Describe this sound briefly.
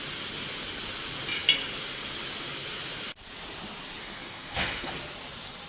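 Broth sizzling and bubbling around rice in a cast-iron kazan of plov, a steady hiss, while a metal skimmer scrapes and knocks against the pot a few times as the rice is heaped into a mound.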